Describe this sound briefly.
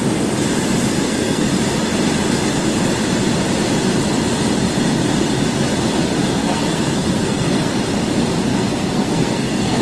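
Indian diesel freight train passing close by: the locomotive goes past first.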